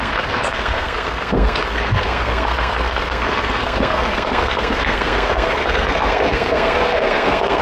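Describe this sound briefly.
Rain falling on a sailboat, a dense steady patter that swells and eases, with a few sharp knocks standing out.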